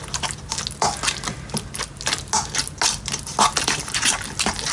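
Metal spoon stirring a thick, oily spice paste in a stainless steel bowl: irregular light clinks and scrapes of the spoon against the bowl.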